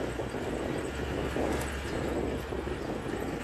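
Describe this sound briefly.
CJ 550 jeep driving along a rough dirt track, its engine running steadily under the clatter and rattle of the open body, with frequent short knocks as it goes over bumps.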